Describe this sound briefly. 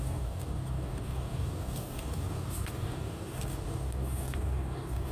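Footsteps and rustling through grass over a steady low rumble, with scattered sharp clicks and a faint steady high tone.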